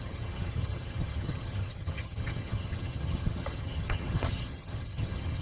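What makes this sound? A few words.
chirping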